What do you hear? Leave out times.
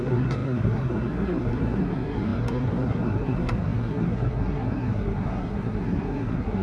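Inside the cabin of a 2017 Tata Tigor being driven in traffic: steady engine and road noise.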